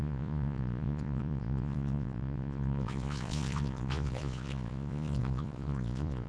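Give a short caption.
A boat motor running with a steady low hum.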